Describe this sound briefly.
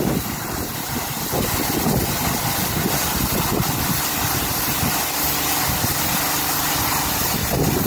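Kärcher rollover car-wash gantry running empty: rotating brushes and water spray hissing steadily over a machine hum. Wind buffets the microphone in irregular gusts.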